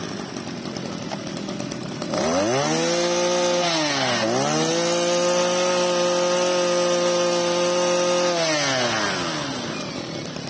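Mitsubishi TL261 26cc two-stroke brush cutter engine idling quietly, then revved up about two and a half seconds in, dropping briefly, and held at high revs for about four seconds before falling back to idle near the end. The engine pulls up cleanly and evenly, which the seller presents as the sign of a healthy original engine with good compression.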